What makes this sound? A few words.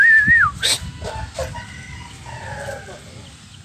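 whistle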